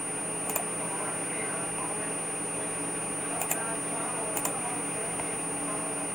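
Computer mouse button clicking three times, short sharp clicks as menu items are picked, over a steady electrical hum and hiss.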